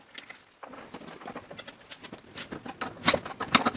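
Quick metallic clicks and scraping of a wrench and brass gas fitting being worked at the gas inlet on the back of a gas range. They start about a second in and grow louder and denser near the end.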